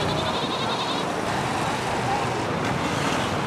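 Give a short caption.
Busy street traffic, mostly small motorcycles with a few cars passing: a steady, continuous rumble of engines and road noise.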